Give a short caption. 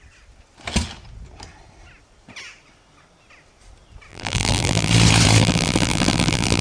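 Kick-starting a 1920s Henderson inline four-cylinder motorcycle: a few mechanical clacks from the kick-start strokes.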